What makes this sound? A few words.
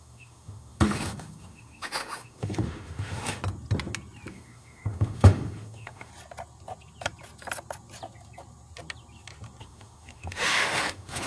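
chainsaw handling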